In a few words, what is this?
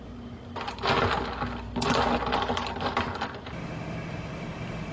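ice in glass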